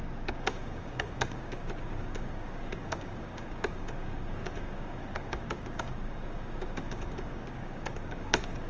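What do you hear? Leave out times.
Computer keyboard being typed on.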